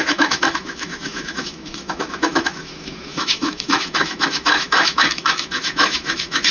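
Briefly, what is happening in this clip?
Wooden stylus scratching the black coating off a scratch-art sheet in runs of quick, short strokes, broken by a few brief pauses.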